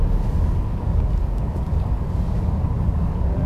Sint-Jans-Molenbeek, Belgium - Tram manoeuvres at the tram station
This is the sound of a tram being slowly driven out of the tram station, then re-oriented and driven back in along a different set of tracks, to a different bay. This is a beautiful street to hear many sounds of the trams - not only their movement in and out of the station, but also the sounds of cars passing over the tracks that the trams use, creating rhythmic patterns. Recorded with onboard EDIROL R09 microphones, with a little bit of space before the tram approaches, to get a sense of the ambience of the space.
24 March 2013, ~18:00